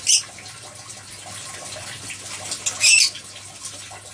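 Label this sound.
civet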